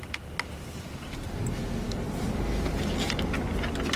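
Car cabin noise while driving: a steady low engine and tyre rumble that grows louder about one and a half seconds in. Two sharp clicks sound in the first second.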